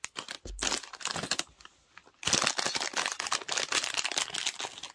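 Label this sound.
plastic bag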